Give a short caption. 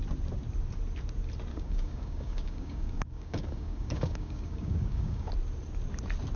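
Rattles and knocks of a child's bicycle being wheeled and handled, a handful of sharp irregular clanks over a steady low rumble.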